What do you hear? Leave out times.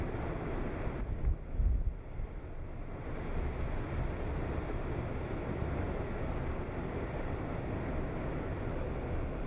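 Typhoon-force wind and driving rain, a steady heavy rush of noise.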